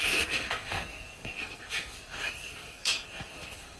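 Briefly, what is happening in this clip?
A handful of short, faint snuffs and rustles from a cat and a Samoyed dog at close quarters, the cat pawing at the dog's face, in a quiet small room.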